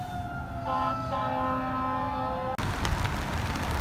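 Emergency vehicle sirens wailing across the city, with a slowly falling tone and a second steady-pitched tone joining about a second in, sounding for a fire burning a few blocks away. The sound cuts off suddenly near the end, giving way to wind on the microphone and street noise.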